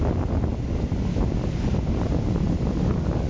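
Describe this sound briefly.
Passenger train running along the line, wheels clattering with frequent sharp clicks from the rails, under heavy wind rush on a microphone held at the open window.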